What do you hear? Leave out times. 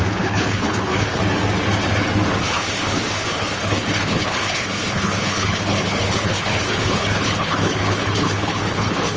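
Compost shredder driven by a small engine running steadily under load, its drum blades chopping green leafy branches, with a constant low hum and a noisier chopping hiss that swells and eases several times as material goes through.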